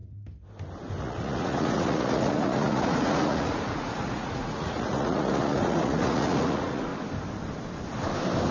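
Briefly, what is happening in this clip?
Sea waves breaking on a sandy shore.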